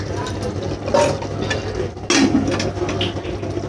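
Steel spoon stirring goat mutton and masala frying in an aluminium pressure cooker: scraping against the pot over a faint sizzle, with two sharp metal clanks, one about half a second in and a louder one halfway through.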